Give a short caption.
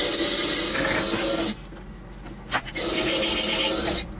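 Small lathe boring into and turning a piece of red hardwood: a harsh cutting noise that starts and stops several times.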